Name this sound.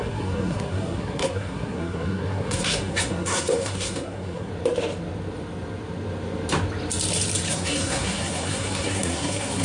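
faucet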